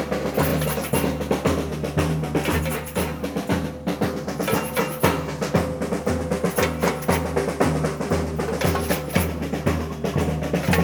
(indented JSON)
{
  "title": "Maintenon, France - Outdoor candles parade",
  "date": "2018-07-13 23:00:00",
  "description": "Children walking in the streets, during an outdoor-candles parade. Children are very proud and happy ! Sorry for the span, I didn't think about it.",
  "latitude": "48.59",
  "longitude": "1.58",
  "altitude": "100",
  "timezone": "Europe/Paris"
}